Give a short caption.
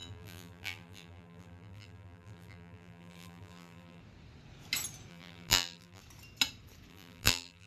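Hammer striking a steel drift set in the bore of a harvester track roller, ringing metallic clinks.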